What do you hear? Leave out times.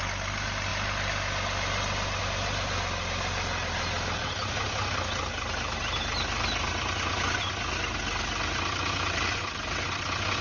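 Fiatagri 110-90 DT tractor's six-cylinder diesel engine running while the tractor moves and lifts round bales with its front loader.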